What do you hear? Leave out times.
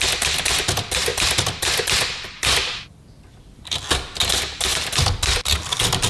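Typewriter keys clacking as typebars strike the paper in quick runs of typing.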